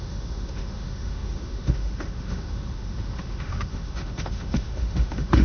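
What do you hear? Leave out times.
Car engine idling steadily, heard from inside the parked car.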